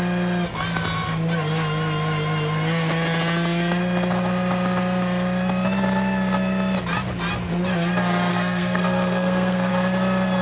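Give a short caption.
Toyota 86 drift car fitted with a Nissan R35 GT-R twin-turbo V6, drifting with its tyres squealing.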